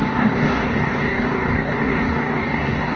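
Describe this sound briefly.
Off-road motorcycle engine running steadily while riding over a rough dirt track.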